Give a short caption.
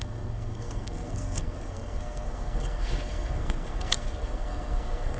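Crackling and scraping of a thin adhesive heat-shield sticker being peeled off a laptop memory stick by hand.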